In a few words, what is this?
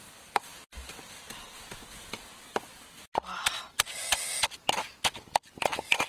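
knocking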